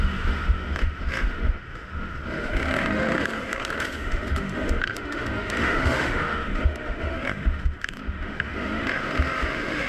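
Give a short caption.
Motocross bike engine heard from the rider's helmet, revving up hard and dropping back again and again through the corners and straights, with scattered knocks and a steady low rush of wind on the helmet camera.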